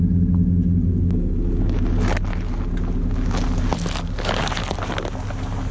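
A pickup truck's engine running steadily as its tyres roll slowly over shaken-up plastic soda bottles on gravel, with several sharp pops and cracks as the bottles burst under the wheels.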